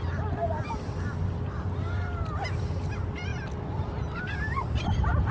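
A flock of gulls calling over and over, short arched cries overlapping one another as the birds circle overhead, waiting to be fed.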